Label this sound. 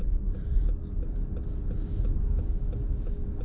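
turn signal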